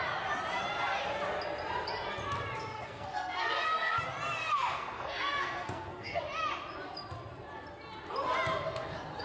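Volleyball rally on a hardwood gym court: sneakers squeaking in short, high rising-and-falling chirps as players move, the ball being struck, and voices echoing in the hall.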